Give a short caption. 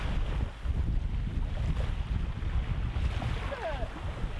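Wind buffeting the microphone in a steady, gusting rumble, with small waves washing on the shore.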